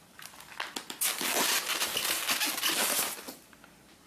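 Plastic wrapping and polystyrene foam packing crinkling and rustling as a packed monitor is handled, for about two seconds, after a few light knocks.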